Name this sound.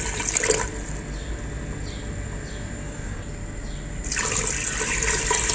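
running water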